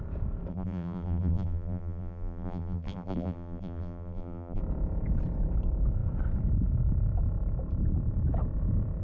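Wind rumbling on the microphone and small waves slapping the hull of a boat on choppy open water, over a steady motor hum. Scattered light clicks and knocks; the rumble grows louder about four and a half seconds in.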